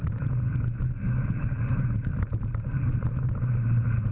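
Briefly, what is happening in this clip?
Mountain bike riding fast over a forest dirt trail, picked up by a bike-mounted GoPro: a steady, loud low rumble of tyres and frame vibration with frequent small clatters and rattles.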